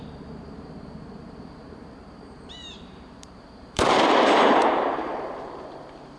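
A single shot from a Kimber K6s two-inch-barrel revolver, fired double action with a .38 Special +P round, about three and a half seconds in, followed by a long echo that dies away over about two seconds.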